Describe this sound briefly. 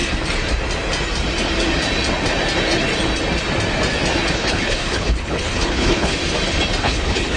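Freight train tank cars rolling past close by: a steady, loud rumble of steel wheels on the rail with a clickety-clack from the wheels.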